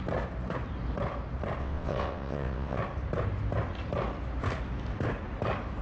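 A freestyle skateboard, held upright, knocking its tail and wheels against stone paving tiles in a steady rhythm: a sharp clack about twice a second.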